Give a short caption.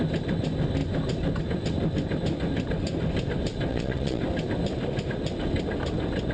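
Steady rumble of a GWR pannier tank steam locomotive running along the track, heard from the front of the engine.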